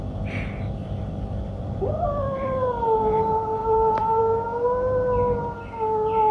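Orange tabby kitten giving one long, drawn-out yowl that starts about one and a half seconds in, rises at the start, holds nearly level and sags away as it ends. It is a defensive threat call at the plush toy cat it faces with its back arched.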